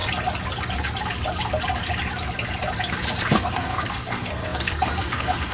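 Steady, faint background hiss of room noise, with one soft click about three and a half seconds in.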